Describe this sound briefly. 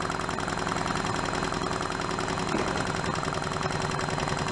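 A cordless drill spins the crankshaft of an antique single-cylinder Briggs & Stratton engine with its cylinder head off, so there is no compression, and the engine turns over with a fast steady rhythm.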